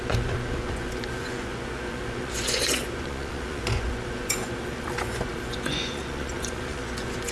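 A person eating close to the microphone: chewing, with a few light clicks of a metal spoon and chopsticks against the bowl and food tray, the loudest about two and a half seconds in.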